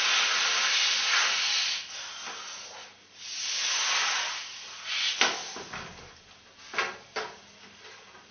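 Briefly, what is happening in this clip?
A large latex balloon being blown up by mouth.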